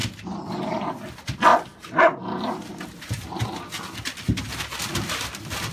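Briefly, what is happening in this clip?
American Staffordshire Bully puppies play-fighting: short barks and growls again and again, over a steady rustling.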